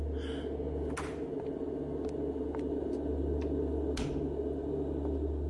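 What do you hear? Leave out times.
Low, steady rumbling drone of a dramatic underscore, with a few sharp clicks.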